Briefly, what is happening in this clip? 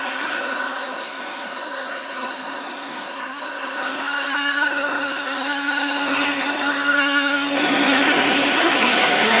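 Align T-Rex 550 DFC electric radio-controlled helicopter in flight: a steady motor-and-rotor whine whose pitch bends up and down as it passes back and forth.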